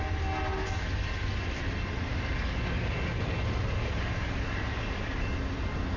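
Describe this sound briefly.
Amtrak passenger train passing close by: a steady low rumble of the cars rolling over the rails, slowly fading as the Genesis locomotives pull away.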